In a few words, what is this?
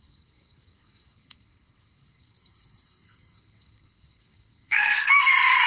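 rooster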